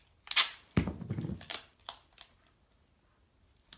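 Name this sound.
duct tape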